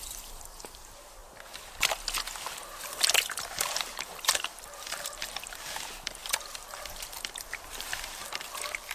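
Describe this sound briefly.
Liquid dribbling and dripping onto sturgeon pieces in a plastic bowl.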